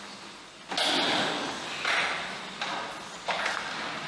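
A few sharp knocks echoing through a large church: the loudest about a second in, then three softer ones over the next few seconds, each ringing away slowly.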